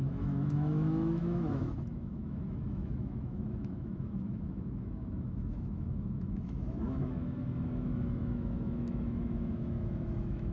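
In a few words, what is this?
car exhaust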